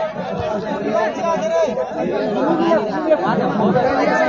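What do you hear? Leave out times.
Spectators chattering, many voices overlapping at once with no single voice standing out.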